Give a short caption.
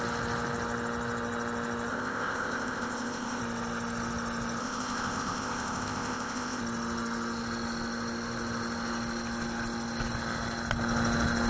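Magni M16 autogyro's engine and pusher propeller running steadily at power through takeoff and climb-out, a steady drone heard from the open cockpit.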